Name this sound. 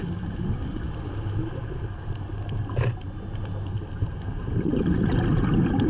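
scuba regulator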